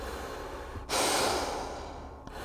Sound effects > Human sounds and actions
Someone breathing through a respirator.